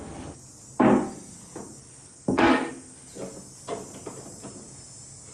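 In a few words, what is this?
knocks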